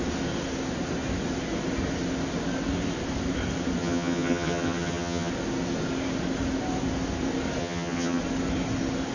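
Steady machine rumble with a constant low hum underneath, with no breaks or distinct knocks.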